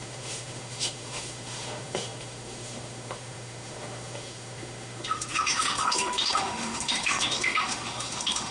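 Engine oil dripping and splattering into a metal oil drain pan from a partly loosened oil filter, letting the filter drain before it is taken off. The patter starts about five seconds in and runs on as a rapid, irregular drip.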